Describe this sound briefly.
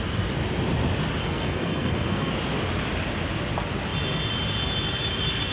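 Steady road traffic noise: cars going by on a rain-wet road, a continuous low rumble with tyre hiss.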